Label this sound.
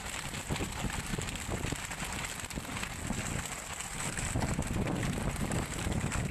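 wind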